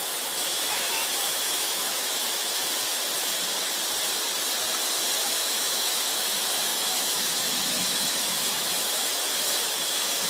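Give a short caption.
Steady, even hiss of recording noise.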